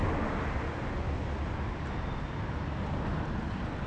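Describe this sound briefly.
City street traffic heard from a moving bicycle: car engines and road noise, steady in level.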